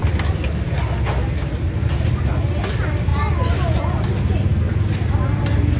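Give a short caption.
Busy market-stall ambience: a steady low rumble with indistinct voices in the background. Scattered light clicks of steel tongs on an aluminium tray come through as cakes are picked up.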